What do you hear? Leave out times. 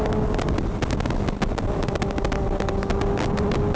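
Kawasaki ZX-10R's inline-four engine, fitted with an Austin Racing exhaust, running at highway speed, heard from the rider's seat under heavy wind rush and buffeting on the microphone. The engine note dips and climbs several times as the throttle is eased and opened again.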